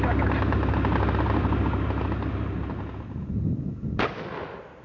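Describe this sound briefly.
Leopard tank's engine and tracks rumbling and clattering as it drives, fading out.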